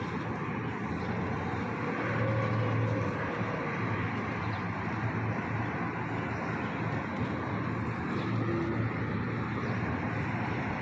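Steady car noise heard from inside the cabin of a moving car, with a low hum that swells slightly about two seconds in.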